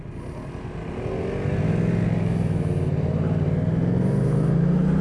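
Motorcycle engine pulling away from a standstill and accelerating, getting steadily louder from about half a second in.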